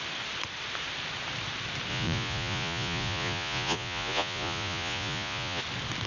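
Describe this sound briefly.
Steady rain falling.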